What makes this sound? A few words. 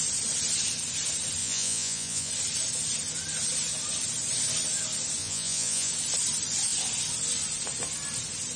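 frying food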